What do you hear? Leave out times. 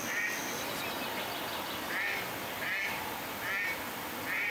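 A duck quacking.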